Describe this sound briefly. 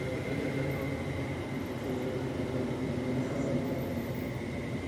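A man's voice reciting over a loudspeaker system in long drawn-out, held notes. A faint steady high tone runs under it.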